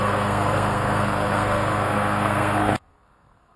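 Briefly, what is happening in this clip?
Troy-Bilt TB230 21-inch walk-behind lawn mower's small gasoline engine running steadily at full speed while cutting grass.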